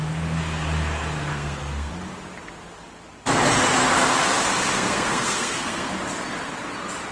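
Low engine hum of a passing road vehicle, shifting in pitch and fading away. About three and a half seconds in, it cuts suddenly to a louder, even rushing noise that slowly eases.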